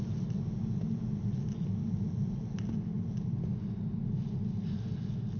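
Steady low rumbling drone, dense and unchanging, with a few faint ticks.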